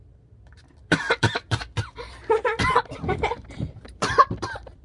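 A child coughing and spluttering in a rapid run of bursts, mixed with short voiced cries, starting about a second in: a reaction to a squirt of sour spray candy in the mouth.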